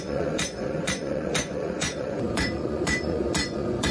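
Blacksmith's hand hammer striking red-hot steel on an anvil, forging a blade blank: steady blows about two a second, some with a brief metallic ring.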